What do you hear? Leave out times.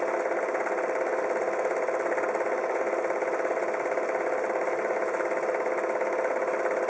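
Steady mechanical running noise with a constant hum, unchanging throughout.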